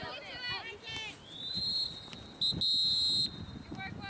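Referee's whistle: a thin high tone comes in partway through, then a short sharp blast and a longer loud blast, the whistle for the end of the first half. Players' shouts are heard in the first second.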